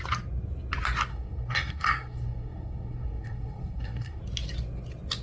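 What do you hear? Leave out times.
Slime and makeup items being handled, giving scattered crackles and sharp clicks in short clusters.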